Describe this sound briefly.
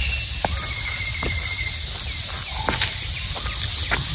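Steady high-pitched chorus of crickets and other insects, with scattered light clicks and footsteps as someone walks along a stone path.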